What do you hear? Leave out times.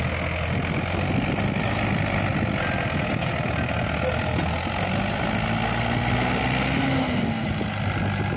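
Mahindra 475 tractor's diesel engine running under load as it hauls a fully loaded trailer of soil.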